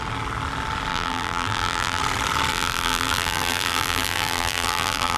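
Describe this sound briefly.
TurboSpoke plastic Motocard being flicked by the spokes of a rolling unicycle wheel, a fast ratcheting rattle made louder by the plastic exhaust-pipe horn to imitate a motorbike engine.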